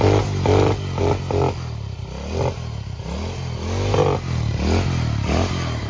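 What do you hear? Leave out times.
Exhaust note of a hand-built scale-model Honda CBR 600 RR mini bike, its small engine running with repeated quick throttle blips.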